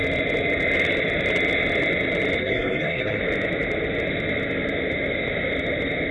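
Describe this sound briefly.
Jet engines of a large military transport aircraft running on the tarmac: a loud, steady noise with a constant high whine.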